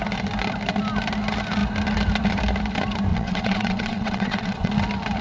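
Open-air ambience at a rainy soccer field: wind rumble on the microphone and a steady low hum, with faint distant shouts from players. A single sharp thump comes about four and a half seconds in.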